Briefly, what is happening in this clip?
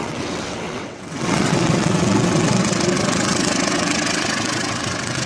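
Passenger train running along the rails. The sound changes abruptly several times.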